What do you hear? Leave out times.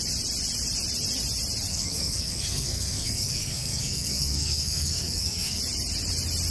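Steady outdoor background: a constant high-pitched hiss over a low rumble, with no distinct events.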